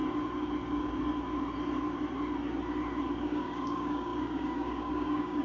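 Hot-air rework heat gun running steadily, its blower fan and air stream giving an even hiss with a faint high whine, as it heats a surface-mount capacitor to melt its solder.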